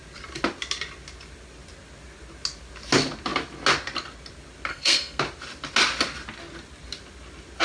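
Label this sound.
plastic stand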